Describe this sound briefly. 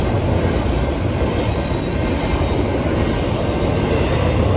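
Double-stack intermodal container train rolling past at a grade crossing: a steady, heavy rumble of freight-car wheels on the rails.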